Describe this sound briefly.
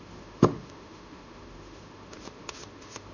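A deck of tarot cards shuffled by hand: many quick, soft flicks of card against card, with about seven sharper knocks spread through it.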